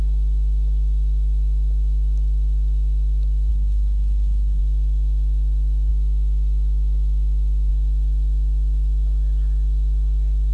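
Loud, steady electrical mains hum at about 50 Hz with a stack of overtones, unchanging throughout.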